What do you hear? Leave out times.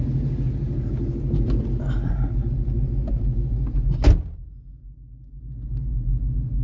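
Chevy 350 small-block V8 with headers idling steadily on a partly-on choke.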